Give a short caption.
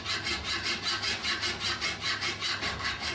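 A steel card scraper's edge is rubbed back and forth along a bastard file clamped in a vise, with quick, even rasping strokes. This is the jointing and squaring of the scraper's long edge before sharpening. The strokes come in long runs.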